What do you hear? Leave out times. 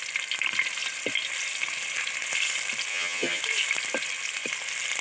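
Chopped onion sizzling and crackling steadily in hot ghee in a metal pot.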